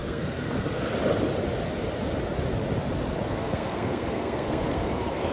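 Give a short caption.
Gulf of Mexico surf breaking close in and washing up a sandy beach in a steady wash of noise, with wind buffeting the microphone.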